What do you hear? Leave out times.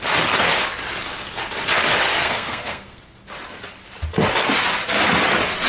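Plastic packing sheet and bubble wrap crinkling and rustling as they are pulled and handled, in several bursts with short pauses between.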